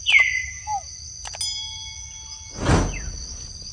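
Steady high-pitched insect chorus, continuous throughout. About a quarter second in comes a brief squeak falling in pitch, a few light clicks follow, and near three seconds there is a short, duller rustling burst.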